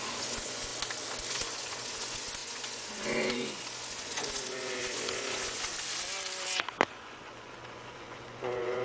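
Food sizzling and crackling in a hot frying pan, cutting off suddenly about three-quarters of the way through, followed by a sharp click. A voice makes drawn-out moaning tones over it a few times.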